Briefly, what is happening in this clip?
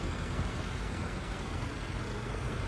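Heavy diesel earthmoving machinery running steadily under load, its low engine noise continuous throughout.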